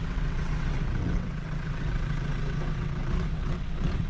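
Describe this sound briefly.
Dump truck's engine idling steadily with its bed tipped, the load of soil sliding off.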